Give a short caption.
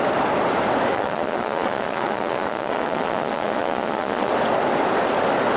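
Swift, high-running river flowing: a steady, even rush of water.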